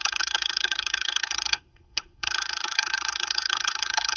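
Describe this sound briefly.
Benchmark LA4 preamplifier's volume-control relays switching as the knob is turned: a few single clicks.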